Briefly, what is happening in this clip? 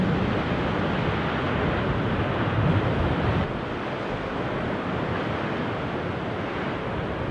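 Lake Superior storm waves breaking and surging against a rocky shoreline, heard as a continuous wash of surf with low swells of rumble as the bigger waves hit.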